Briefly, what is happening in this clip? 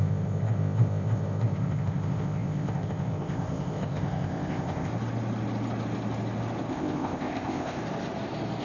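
New Holland 8060 combine harvester running steadily as it cuts and threshes rice in a paddy field, a loud, constant low engine hum with the clatter of the machine over it.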